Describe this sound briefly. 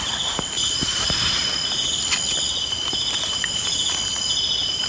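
Insects calling steadily.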